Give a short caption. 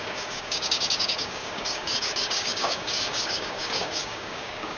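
Marker scribbling on paper: a Staedtler felt-tip rubbed back and forth to fill in a dark area. A few separate strokes come early on.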